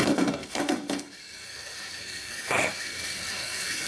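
Plastic TrackMaster toy engines clattering as Thomas crashes into Stanley and knocks him off the toy tree track piece: a quick series of knocks and rattles in the first second, then one more short knock about three seconds in.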